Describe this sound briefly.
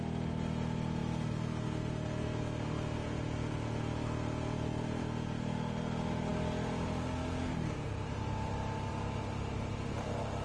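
KTM 1290 Super Adventure's V-twin engine on the move, heard from the bike.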